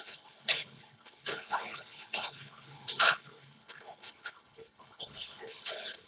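Metal spatula scraping and clinking against a steel kadai as food is stirred, in irregular strokes about a second apart with a gap near the middle, over a faint sizzle.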